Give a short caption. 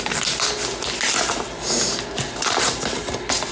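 Packaging being handled and opened by hand.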